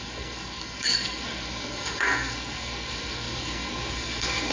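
Two sharp clinks about a second apart, the second louder, as the lid of an Oster blender's glass jar is set down on a tiled counter and a metal spoon goes into the jar, then softer spoon clinks against the glass near the end.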